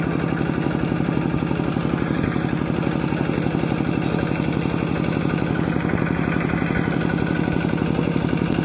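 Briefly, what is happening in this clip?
Kubota RT120 single-cylinder diesel on a two-wheel walking tractor, running steadily under load as it drags a leveling board through paddy mud, with a fast, even firing beat.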